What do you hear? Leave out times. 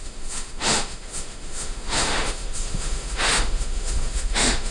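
A pocket American Bully breathing noisily through her short nose.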